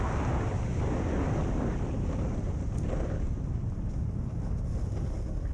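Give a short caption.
Wind buffeting the microphone over the steady scrape and hiss of a snowboard sliding and carving over packed snow during a run.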